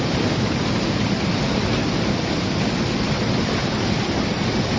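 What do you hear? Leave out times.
Steady rush of floodwater pouring over a concrete weir spillway.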